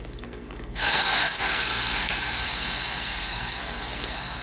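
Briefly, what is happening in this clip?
Hot hand-poured .999 silver bar plunged into water to quench it.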